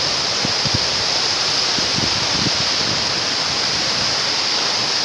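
Water rushing steadily over a concrete river weir, a continuous loud cascade.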